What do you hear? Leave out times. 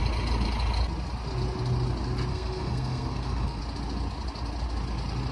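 A heavy vehicle's engine running steadily, from the tractor that moves the boat's launch trailer.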